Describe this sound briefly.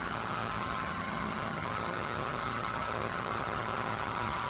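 Formula Mazda race car's rotary engine pulling hard on track, heard loudly from the cockpit over heavy wind and road noise.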